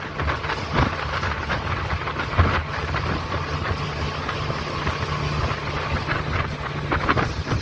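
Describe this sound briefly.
Speedboat running fast on a river: a steady engine drone under rushing water and wind noise on the microphone, with irregular slaps and knocks as the hull meets the chop.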